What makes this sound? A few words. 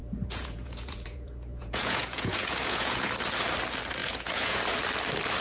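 plastic wrapping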